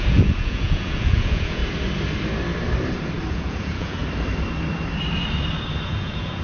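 Steady city traffic rumble with wind buffeting the microphone in uneven gusts. A faint high tone comes in briefly about five and a half seconds in.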